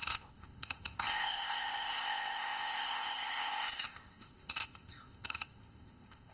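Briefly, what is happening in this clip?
The alarm of a 1960s Westinghouse RLA 1082A travel clock radio sounds in several short bursts.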